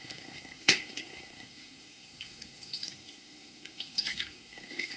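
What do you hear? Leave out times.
Cooking sake poured from a plastic bottle in a thin stream, splashing into the liquid in a stainless saucepan.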